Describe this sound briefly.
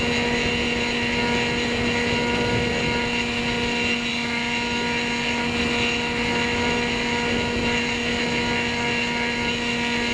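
Electric motor and propeller of a small RC motor glider, heard from its onboard camera, running with a steady whine.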